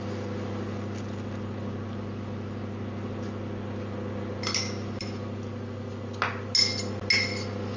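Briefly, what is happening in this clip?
A spoon scraping and clinking against a cooking pot and a small bowl while sauce and grated cheese are spread over a baking tray. There are a few scattered sharp clinks.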